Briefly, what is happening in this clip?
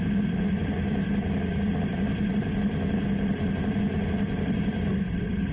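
Chevy S10 drag truck's engine running loudly at a steady idle, heard from inside the cab.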